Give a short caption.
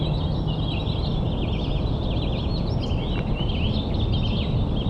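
Many birds chirping and twittering at once, a busy chorus of short calls, over a low background rumble of outdoor ambience.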